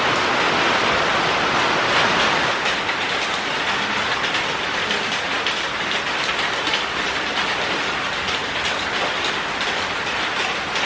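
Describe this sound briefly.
Heavy rain pouring down, a steady hiss.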